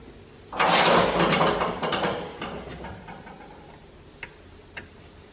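Hand tools being handled against metal: a sudden rattling, clicking burst about half a second in that fades over about two seconds, then two single light clicks.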